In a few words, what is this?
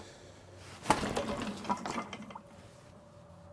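outboard motor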